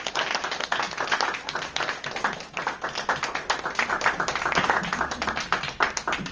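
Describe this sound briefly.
Audience applauding, many hands clapping throughout.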